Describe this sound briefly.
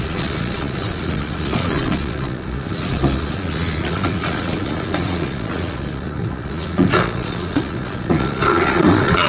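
Wooden spatula stirring and scraping grated carrots and sugar in a steel pot, with soft scrapes and clicks.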